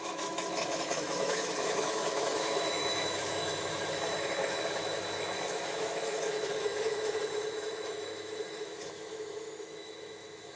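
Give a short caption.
Model garden-railway rotary snowplow working through deep snow with small electric motors whirring steadily.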